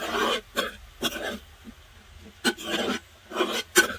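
A spoon scraping against a wide pot as dry banana blossom stir-fry is stirred, in about seven short scraping strokes with a pause of about a second midway.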